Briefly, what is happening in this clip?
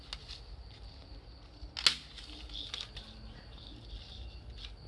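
Plastic CD jewel case clicking and knocking as it is handled, set down and opened.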